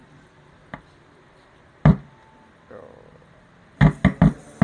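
A single loud thump about two seconds in, then a quick run of about five sharp knocks near the end, as the resoldered power amplifier of an active speaker is being tested.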